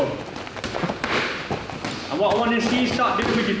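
Scattered thuds and slaps of boxing gloves and shin guards striking gloves and arms in light partner drilling, with people talking over them.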